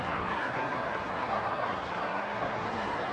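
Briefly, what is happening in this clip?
Steady motorway traffic noise: the tyre roar of lorries and cars passing at speed.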